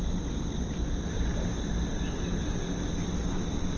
WLD 2012: Bat swarm under the Waugh bridge, Houston, Texas - WLD: 2012: Buffalo Bayou's Night Buddies
Midnight on the bayou after many consecutive days of rain, under the Waugh Dr. bridge, Houston, Texas. Mexican Freetail bats, roaches, insects, crickets, frogs, night herons, cars, traffic..
Church Audio CA-14 omnis + binaural headset > Tascam DR100 MK-2